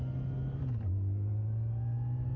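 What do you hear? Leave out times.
Motorcycle engine running at cruising speed with wind rush, its pitch drifting slowly up and down.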